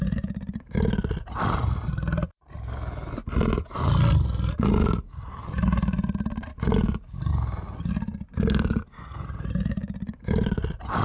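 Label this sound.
animal calls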